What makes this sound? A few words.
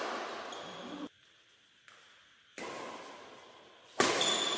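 badminton racket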